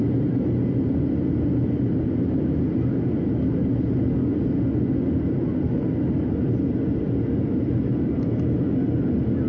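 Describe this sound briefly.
Steady in-flight cabin noise of a Boeing 737-800 heard from a window seat: an even, unchanging rumble of engines and airflow.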